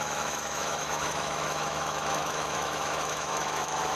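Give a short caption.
Swaraj 855 tractor's diesel engine running flat out under heavy load, straining against an opposing tractor in a tug-of-war, with the rear tyres spinning in the dirt.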